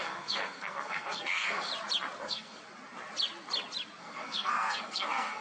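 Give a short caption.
Black-crowned night herons calling.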